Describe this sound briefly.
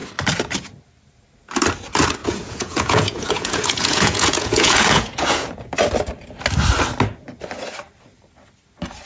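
Cardboard toy boxes and plastic blister packaging handled: irregular rustling, crinkling, tapping and knocks, with brief lulls.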